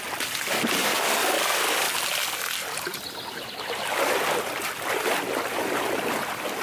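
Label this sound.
water splashing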